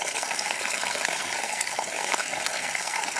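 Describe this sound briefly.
Small forest creek running over rocks: a steady, unbroken rush of flowing water with many fine splashes.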